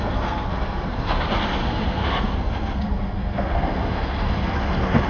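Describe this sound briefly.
Electric motor and gear drivetrain of a 1/10-scale Boomracing D90 RC crawler whirring at crawling speed, its tyres crunching over loose dirt and gravel.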